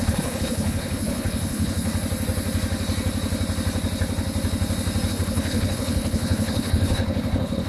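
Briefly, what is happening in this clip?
Sawmill band saw running with a steady low, pulsing drone, its blade cutting lengthwise through a long mango wood slab as it is pushed along the table. The level swells slightly a few times.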